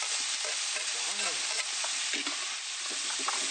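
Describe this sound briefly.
Julienned coconut heart sizzling in a hot wok as it is stir-fried. A metal spatula scrapes and knocks against the pan with scattered clicks over the steady sizzle.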